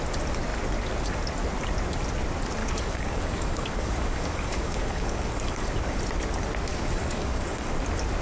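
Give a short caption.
Running stream water: a low rushing with small splashes and drips.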